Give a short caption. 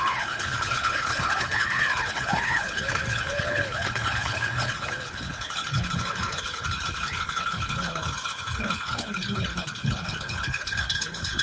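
Spectators' cowbells ringing rapidly and continuously, with scattered shouts from the crowd.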